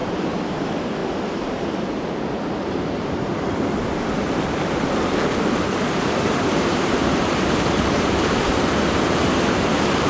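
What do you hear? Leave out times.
Steady rush of river water, with wind on the microphone.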